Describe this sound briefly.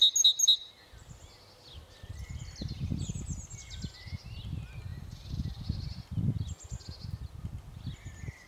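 Garden birds singing and calling.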